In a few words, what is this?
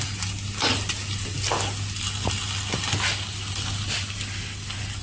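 frying eggs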